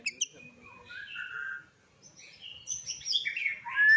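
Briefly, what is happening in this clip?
White-rumped shama singing loudly: a run of varied whistled phrases with rising sweeps, quick series of repeated notes and fast trills, broken by short pauses between phrases.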